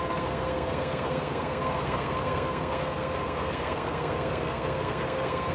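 Cab noise of an EMD WDP4B (GT46PACe) diesel-electric locomotive running at speed. Its 16-cylinder 710 diesel engine and the wheels on the rails make a loud, unbroken rumble, with a steady whine held over it.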